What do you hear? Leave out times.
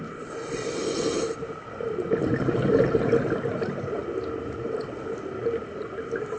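Scuba diver breathing through a regulator underwater: a short hiss of each inhale through the demand valve.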